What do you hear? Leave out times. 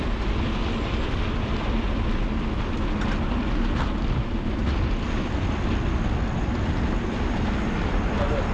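Steady wind rush and tyre rolling noise at a handlebar-mounted action camera on a moving bicycle.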